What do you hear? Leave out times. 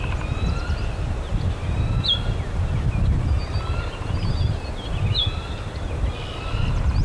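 Birds calling outdoors.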